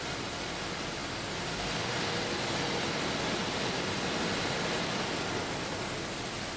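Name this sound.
car engine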